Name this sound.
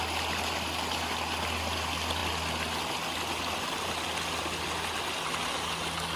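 stream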